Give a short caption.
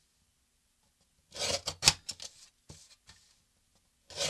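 A sliding-blade paper trimmer cutting thin strips off cardstock and patterned-paper card panels.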